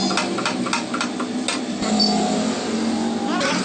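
Workshop press working on a car suspension bush: a fast, even clicking, about six a second, over a steady hum. The clicking stops about halfway through while the hum goes on, and voices come in near the end.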